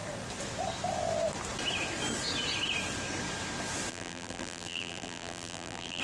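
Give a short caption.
Birds calling.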